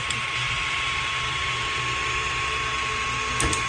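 Ender 3 3D printer auto-homing: its stepper motors drive the bed and print head to their home positions, heard faintly over the steady running of the printer's fans, with a few small clicks just after the start and again about three and a half seconds in.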